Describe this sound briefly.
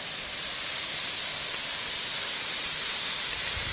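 Steady rushing of a tall waterfall plunging down a cliff onto rock and into a pool.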